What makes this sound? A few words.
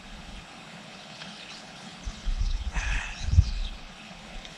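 bird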